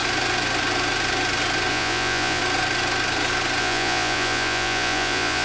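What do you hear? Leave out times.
16mm film projector running: a steady, unchanging mechanical hum with several constant tones.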